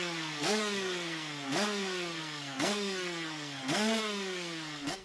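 Two-stroke KTM 150 SX motocross bike being revved in sharp throttle blips, about one a second: each snaps the revs up, then lets them sink slowly back. Five blips, then the sound cuts off suddenly a little after four and a half seconds in.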